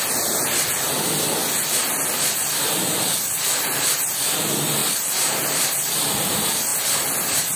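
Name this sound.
pressure washer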